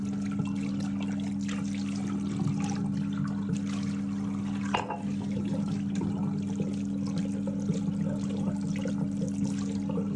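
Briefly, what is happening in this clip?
Coffee machine brewing: a steady pump hum with liquid running, and small clicks and knocks throughout.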